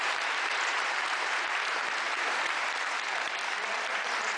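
A crowd applauding: many hands clapping steadily at an even level.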